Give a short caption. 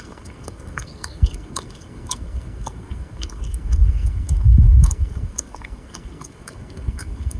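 Gum chewing close to the microphone, with several sharp gum pops.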